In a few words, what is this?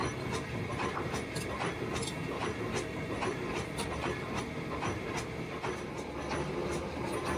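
machine tool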